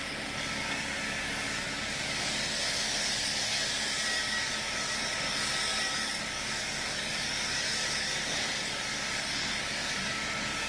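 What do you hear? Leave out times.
Woodworking machine running steadily under load as timber is fed through its cutters: a continuous mechanical noise with a thin steady whine running through it.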